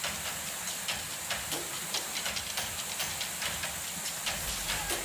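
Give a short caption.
River water pouring over a low weir: a steady rushing and splashing.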